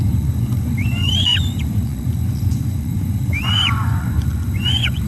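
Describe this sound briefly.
Ospreys calling at the nest.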